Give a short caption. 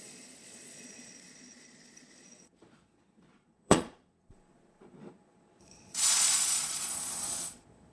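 Kitchen preparation sounds.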